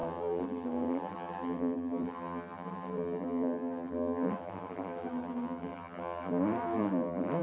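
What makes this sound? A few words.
dirt bike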